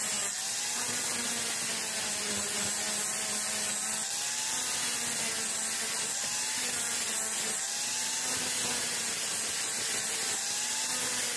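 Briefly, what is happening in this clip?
A few hammer strikes on a steel bar over an anvil.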